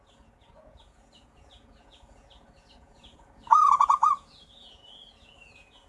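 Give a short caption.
Zebra dove (perkutut) calling.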